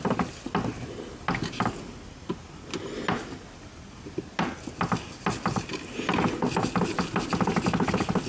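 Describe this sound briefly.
Scattered sharp clicks and taps of hard plastic parts as the JBL Go 2 speaker's inner frame and housing are handled and pressed together.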